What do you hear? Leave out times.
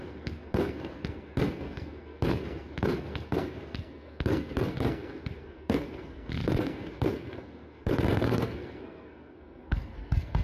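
Fireworks going off.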